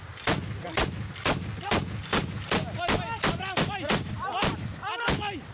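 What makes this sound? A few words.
machine gun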